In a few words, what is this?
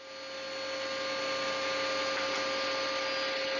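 table saw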